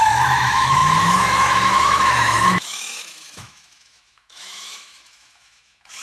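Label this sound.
RC car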